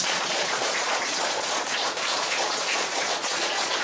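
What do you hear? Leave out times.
A class of schoolchildren applauding.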